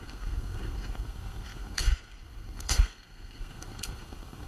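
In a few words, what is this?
shotgun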